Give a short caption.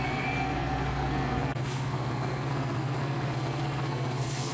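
Metra commuter train pulling into the station.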